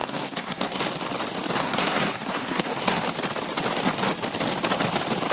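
Wind and road rush over the microphone of a moving motorcycle: a steady, uneven hiss with rapid fluttering and no clear engine note.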